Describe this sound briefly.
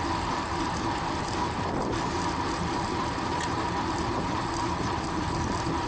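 Steady road and riding noise with a constant faint hum, broken by a few brief knocks.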